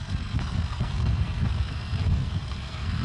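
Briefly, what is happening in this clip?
Wind buffeting the microphone of a camera carried on a moving bicycle: a loud, uneven low rumble over a steady hiss.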